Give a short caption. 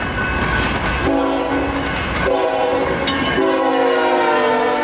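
Nathan Airchime K5HL (third generation) five-chime locomotive air horn sounding a chord in a series of short and long blasts.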